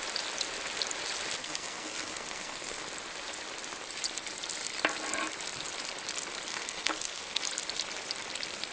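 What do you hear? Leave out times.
Potato patties (aloo tikki) deep-frying in vegetable oil in a large kadai.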